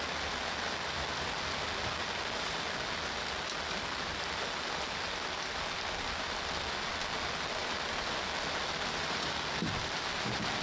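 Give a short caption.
Heavy rain pouring steadily, falling on the river and on an umbrella held just overhead.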